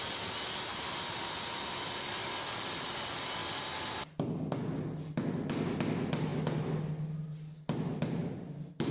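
Handheld angle grinder with a diamond disc cutting through a ceramic tile: a steady, loud grinding that stops abruptly about four seconds in. After that comes a run of short knocks as a floor tile is tapped down into its mortar bed.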